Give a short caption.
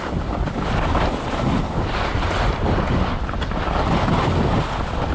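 Wind buffeting the microphone while skiing downhill, with the hiss and scrape of skis on snow swelling and easing through the turns.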